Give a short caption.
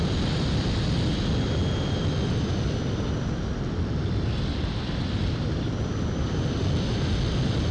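Opterra flying-wing model plane in flight: the high whine of its electric motor and propeller, fading and coming back a few times as the throttle changes, over steady wind rush on the microphone.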